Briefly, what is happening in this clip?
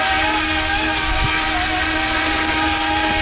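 YUXIANG F09-S electric scale RC helicopter whining steadily as its motor and rotors lift it off and carry it in flight, the pitch wavering up and down as it climbs and manoeuvres.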